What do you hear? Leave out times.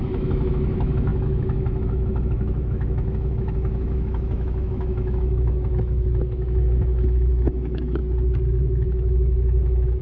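Small wooden fishing boat's engine running steadily under way: a continuous low rumble.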